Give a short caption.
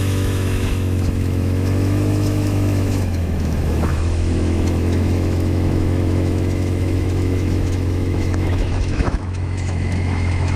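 Off-road go-kart engine running under throttle, heard from the driver's seat as the kart drives over rough dirt.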